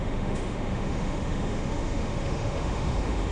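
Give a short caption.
Washington Metro train pulling out of an underground station.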